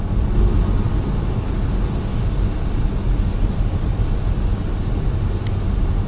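Car driving along a wet highway, heard from inside the cabin: a steady low rumble of engine and tyre noise.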